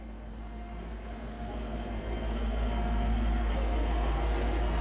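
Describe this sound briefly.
V/Line N class diesel locomotive N455, with an EMD 12-645 engine, pulling out and growing steadily louder as it draws near.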